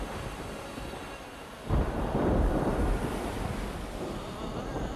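Thunder rumbling over a steady wash of wind, with a heavy roll of thunder breaking in about two seconds in and slowly fading.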